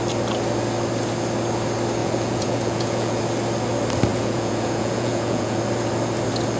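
A steady background hum and hiss, with a few faint soft clicks and one sharper tap about four seconds in as green grapes are handled and picked from their stems.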